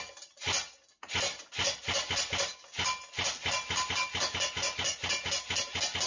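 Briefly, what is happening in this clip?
Double Eagle M920A airsoft electric rifle on an 11.1 V LiPo firing 0.20 g BBs into a paper target in a cardboard box.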